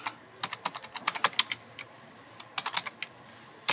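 Typing on a computer keyboard: a quick run of keystrokes over the first second and a half, a pause, then a short burst of a few keys near three seconds and a single key just before the end.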